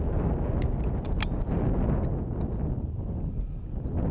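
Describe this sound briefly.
Wind buffeting the microphone throughout.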